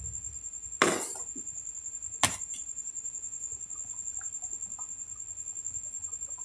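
A metal ladle stirring a thick coconut-milk stew in an aluminium pot, knocking sharply against the pot twice, about a second and a half apart.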